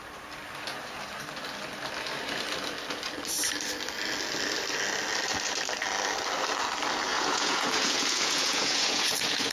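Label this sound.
model train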